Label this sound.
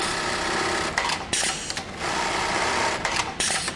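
sewing machine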